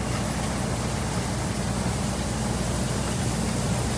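Rice combine harvester's engine running steadily, a constant low drone with no change in speed.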